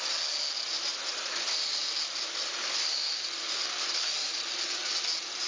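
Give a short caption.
Vintage corded electric Black & Decker Edge Hog lawn edger running steadily with a high whine, its spinning blade cutting the grass edge along a patio as it is worked back and forth.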